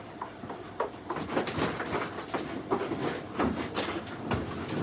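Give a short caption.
Continuous clattering and rattling with many quick knocks, from a bulldog scrabbling and moving about in its kennel.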